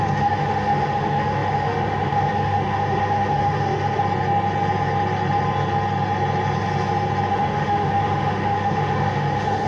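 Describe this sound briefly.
A steady hum made of several constant tones, low and mid-pitched, unchanging throughout.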